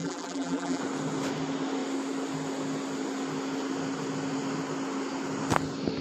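Steady hum and hiss of a running motor-driven appliance, with a low steady tone. One sharp knock comes near the end.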